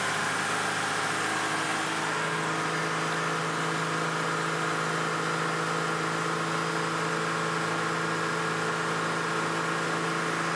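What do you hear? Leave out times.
Mercedes-Benz OM603 inline-six turbodiesel running steadily as it drives the boat under way.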